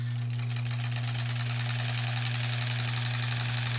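Electric sewing machine stitching a seam through cotton quilt pieces: it starts just after the beginning, comes up to speed within about half a second, then runs at a fast, even rate of stitches.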